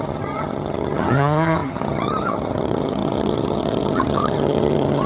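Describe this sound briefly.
Small two-stroke engine from a Homelite ST-275 string trimmer, driving an RC crackerbox boat, running steadily.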